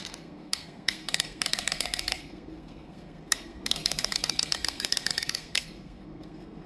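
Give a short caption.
Plastic toys clicking and rattling as they are handled and moved about in a cardboard box.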